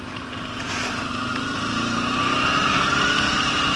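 Quad bike engine running under way, its pitch and level rising steadily over a few seconds as it speeds up.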